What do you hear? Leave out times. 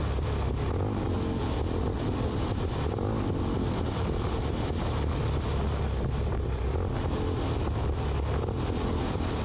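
Junior dragster's single-cylinder engine running steadily at low revs as the car rolls slowly and slows down, heard from an onboard camera.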